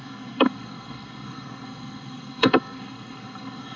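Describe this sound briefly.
Sharp, isolated clicks of a computer mouse and keyboard as text is selected, copied and pasted.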